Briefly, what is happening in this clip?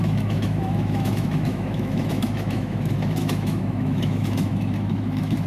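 Alan Keef No. 54 "Densil", a 10¼-inch gauge miniature diesel locomotive, running steadily as it hauls a passenger train past.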